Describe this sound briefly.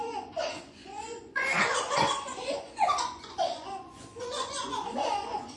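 Babies laughing and squealing in short bursts of giggles, several at once.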